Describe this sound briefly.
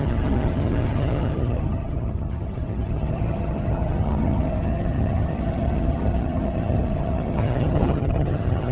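Ashok Leyland tourist bus's diesel engine and road noise heard from the driver's cab while it drives steadily along a highway.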